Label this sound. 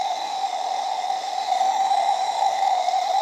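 hair dryer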